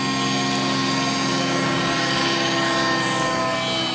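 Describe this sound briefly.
Electric motor and propeller of an FMS Cessna 182 radio-controlled model plane flying overhead, giving a steady whining drone.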